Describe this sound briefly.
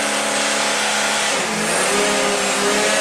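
Megabot Mk. III's LS3 V8 engine running at raised revs under the load of its hydraulic pumps as the system builds pressure. It climbs to a steady high pitch and holds it.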